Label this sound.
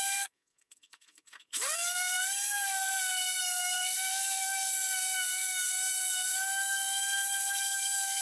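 power tool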